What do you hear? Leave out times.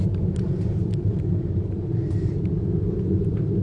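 Steady low rumble and hum inside an aerial ropeway gondola cabin as it travels along its cable.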